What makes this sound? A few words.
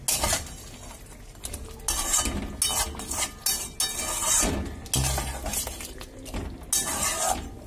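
spatula stirring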